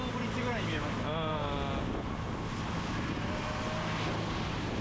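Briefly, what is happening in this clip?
A motorboat under way: a steady engine hum with wind buffeting the microphone and water noise from the hull.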